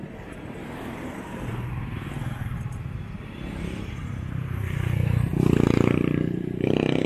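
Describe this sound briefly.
A motorcycle engine passing close by.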